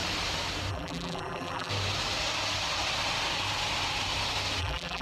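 Steady machine hum with an even rushing, air-like noise over it, swelling slightly about one and a half seconds in.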